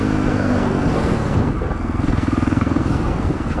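Dirt bike engine with its revs falling over the first second or so as the throttle is rolled off, then running steadily at low revs.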